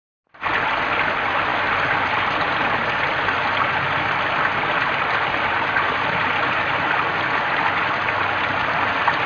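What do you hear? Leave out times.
Steady rush of water pouring from culvert pipes into a shallow chalk stream.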